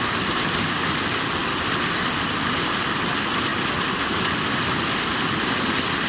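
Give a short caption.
Floodwater pouring over a concrete weir and churning into foam at its foot: a steady, unbroken rush of falling water.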